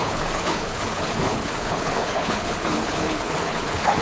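Chopped onion, garlic and ginger frying in hot oil in an aluminium kadhai: a steady sizzle as they are stirred with a metal spatula.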